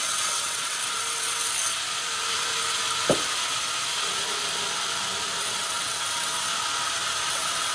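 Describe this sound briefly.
Sawmill band saw running.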